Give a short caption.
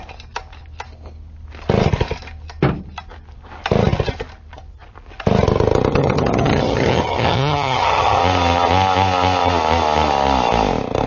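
Old Homelite two-stroke chainsaw being pull-started: three short pulls that pop without catching.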